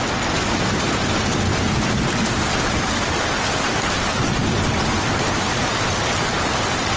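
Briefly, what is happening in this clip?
Steady rain falling on hard surfaces, a dense even hiss, with a few soft low rumbles swelling up now and then.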